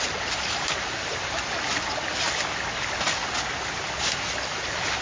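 Thin bamboo strips clicking and tapping against each other as they are laid and woven into a lattice by hand: one sharp click about half a second in, a softer one near the end.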